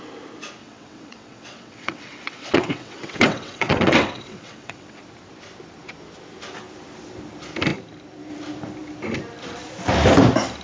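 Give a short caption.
Irregular clicks, taps and knocks of hands handling small plastic check-valve parts and the brass body of a backflow preventer.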